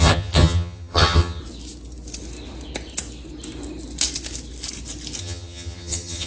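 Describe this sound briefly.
Kitchen knife slicing through jalapeño peppers onto a plastic cutting board.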